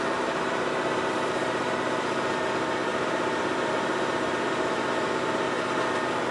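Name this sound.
car engine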